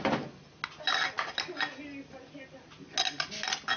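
Metallic clinks and clicks of a DeWalt DWC410 tile saw's parts and its diamond blade being handled, in two short clusters, about a second in and again near the end.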